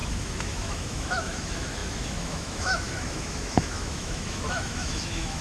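Geese honking now and then, four short calls spaced a second or two apart, over a steady low rumble of wind. A single sharp tap about two-thirds of the way through.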